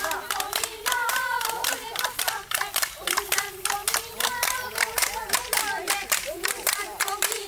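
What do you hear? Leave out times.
A group of women clapping fast and unevenly to a Jeng Bihu dance while their voices sing along over the claps.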